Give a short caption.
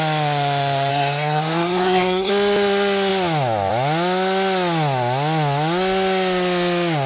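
Two-stroke chainsaw running at full throttle while cutting into an aspen trunk. Its engine pitch dips sharply several times as the chain bogs down in the cut.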